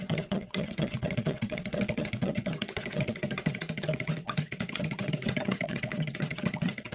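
A liquid mixture of egg, iced water and vinegar being beaten by hand in a bowl: a rapid, even clatter of the utensil against the bowl.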